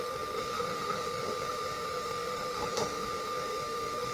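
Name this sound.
room tone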